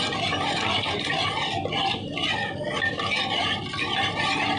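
A spoon stirring cooked tur dal in an aluminium pressure cooker: the thick liquid swishes continuously, with a few light knocks of the spoon against the pot.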